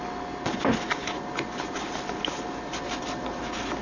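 Paper leaflets and packaging being handled: a soft knock just under a second in, then scattered light rustles and ticks. Underneath is a steady hiss with a faint constant hum tone.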